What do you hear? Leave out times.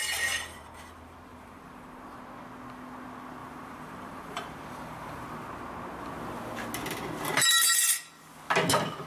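Sharp metallic clanks and clinks from a hand-lever bench shear cutting small pieces of steel plate, with the steel pieces being handled.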